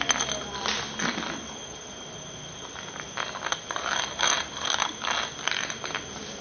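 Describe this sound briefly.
Glass lightbulb being scraped against concrete by a long-tailed macaque.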